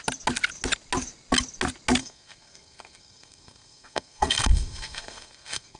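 A knife chopping into a green bamboo stalk: a quick run of about eight sharp blows, then after a pause one louder crack with a short fading tail as a strip of bamboo splits away.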